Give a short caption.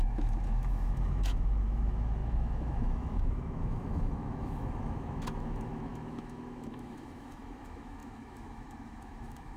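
Car engine and road noise heard from inside the cabin.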